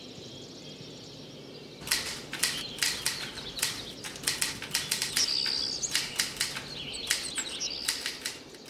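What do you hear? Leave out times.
Birds chirping.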